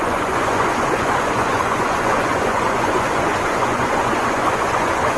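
Steady, even rushing background noise, like running water, with no bird calls.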